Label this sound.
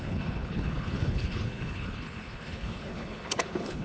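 wind noise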